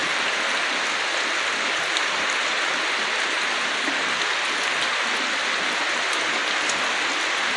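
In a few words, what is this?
rain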